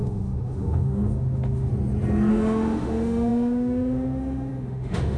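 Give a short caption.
Supercharged Dodge Hellcat V8 accelerating hard.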